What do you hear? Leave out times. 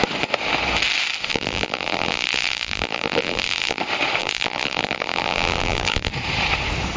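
Fireworks display firing without pause: a dense, continuous run of crackling and popping from aerial bursts, with frequent sharper bangs standing out.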